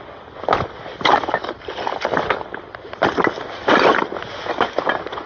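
Hiking boots walking on loose shale and rock, each step crunching and scraping the stones underfoot at an uneven pace of one to two steps a second. The heaviest step comes about three and a half seconds in.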